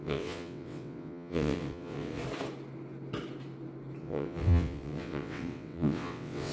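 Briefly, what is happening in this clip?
Cardboard fried-chicken bucket being tipped and handled on a table: a series of knocks and taps.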